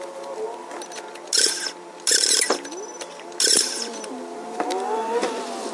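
Three short, loud bursts of harsh mechanical noise, about a second apart, each lasting well under half a second.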